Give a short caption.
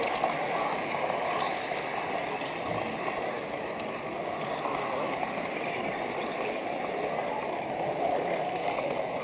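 Steady rolling rumble of a model train running along the track with a camera wagon aboard, over the chatter of a crowd in a large hall.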